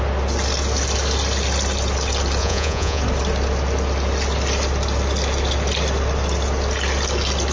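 Boiled milk poured from a steel pot into a pan of roasted vermicelli: a steady splashing pour that starts about half a second in, with a small click about six seconds in.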